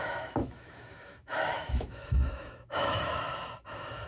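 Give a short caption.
A man breathing hard, gasping and blowing out sharp breaths in short irregular bursts, reacting to the burn of extremely hot pepper jerky. A few knocks and a sharp click come from his paper cup and metal spoon.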